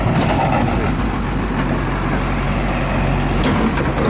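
A JCB backhoe loader's diesel engine running steadily at low revs, with a short rush of noise about half a second in and a sharp knock near the end.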